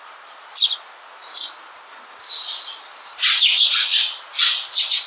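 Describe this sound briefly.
Wild birds calling in a garden.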